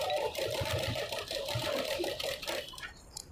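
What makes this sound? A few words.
sewing machine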